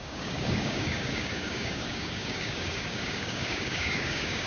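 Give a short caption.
Shinkansen high-speed trains (white with a blue stripe) passing at speed, in separate clips joined by sudden cuts.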